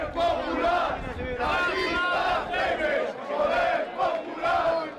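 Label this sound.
crowd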